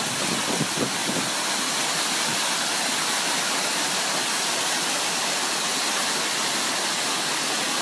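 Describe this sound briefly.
River cascade: white water pouring over a rocky ledge in a steady, even rush.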